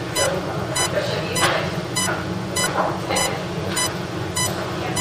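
Bedside patient monitor beeping faintly and regularly, one short beep about every 0.6 seconds, over a low steady hum and a few soft handling rustles.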